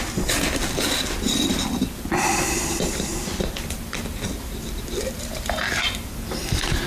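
Wooden stir stick prying the metal lid off a can of contact cement: faint scraping and small clicks, with a few sharper clicks in the second half as the lid comes free and is handled.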